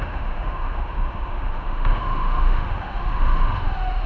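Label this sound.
motorcycle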